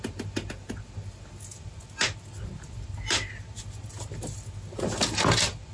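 Clicks and taps of a powdered-sugar shaker and small mesh sieve as icing sugar is dusted. Faint ticks run throughout, with a few sharper clicks, the loudest cluster about five seconds in.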